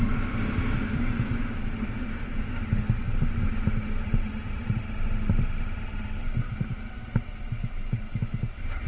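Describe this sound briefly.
Kawasaki Ninja 250R's parallel-twin engine running as the motorcycle rides along, heard from a helmet-mounted camera, with wind thumping on the microphone throughout.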